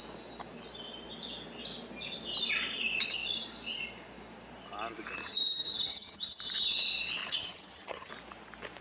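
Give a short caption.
Several songbirds singing and calling at once.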